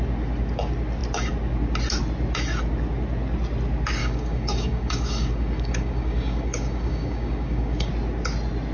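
Metal fork clinking and scraping against a plate of spaghetti and meatballs: a dozen or so irregular sharp clicks, the loudest about two and four seconds in, over a steady low hum.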